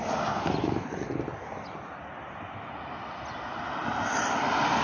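Roadside traffic noise from a car approaching and passing on the highway, its tyre and engine noise swelling near the end.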